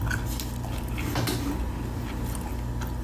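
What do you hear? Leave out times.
A person chewing a mouthful of a wrap with the mouth closed, with a few short sharp clicks and smacks spread through the otherwise quiet chewing.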